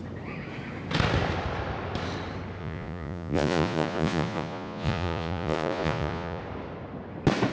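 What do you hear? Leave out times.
Aerial fireworks shells bursting.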